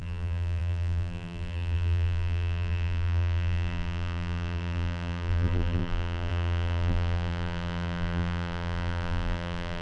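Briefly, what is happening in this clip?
Diesel engine of a long-nose semi-tractor running at low revs as it pulls a curtain-side trailer slowly past, a steady low rumble with a faint high whine over it and a few light knocks.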